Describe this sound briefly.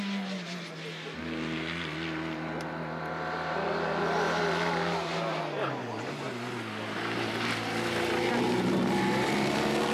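Rally car engines at full throttle on a tarmac special stage.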